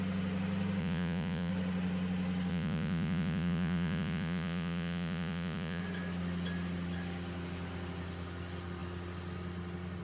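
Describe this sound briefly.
Engine of a small Ford concrete mixer truck running steadily at low speed as it crawls along a gravel access path.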